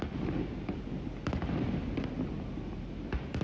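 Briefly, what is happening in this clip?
Fireworks display: aerial shells bursting in frequent, irregular sharp bangs, over a continuous low rumble.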